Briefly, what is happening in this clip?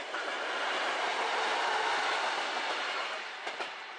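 Electric passenger train passing over a level crossing.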